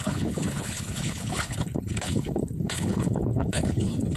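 Sea water sloshing and splashing at the side of a small boat where a large tuna is held on a gaff, over a steady low rumble of wind on the microphone. A few sharp knocks or splashes come in the second half.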